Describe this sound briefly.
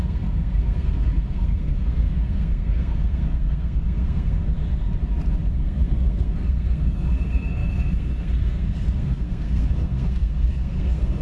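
Freight cars of a mixed freight train rolling past close by, with a steady low rumble.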